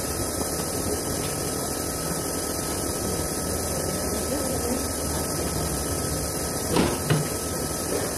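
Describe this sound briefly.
Steady hum and hiss of workshop background noise.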